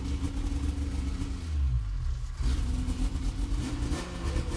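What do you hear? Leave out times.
A snowmobile's 800 cc three-cylinder two-stroke engine running steadily in an enclosed garage.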